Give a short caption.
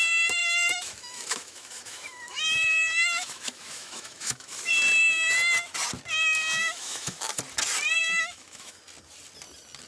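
Hungry domestic cats meowing over and over, begging for food.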